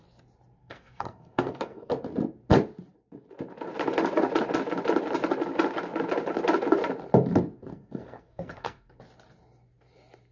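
Paper name slips rattling inside a plastic tub with a snap-on lid as it is shaken hard for about four seconds, with sharp knocks from the tub being handled just before and just after.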